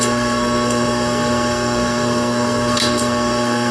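Small scissors snipping at twisted cord trim: two pairs of light clicks, one near the start and one about two and a half seconds in, over a steady electrical hum.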